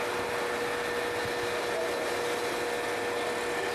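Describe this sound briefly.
Serbian Railways class 711 diesel multiple unit standing idle, its diesel engines and fans running with a steady hum and a constant whine.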